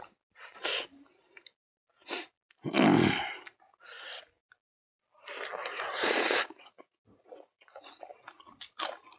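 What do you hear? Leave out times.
Close-up chewing and crunching of a man eating smoked pork with rice and raw spring onion by hand, in short bursts with quiet gaps between mouthfuls.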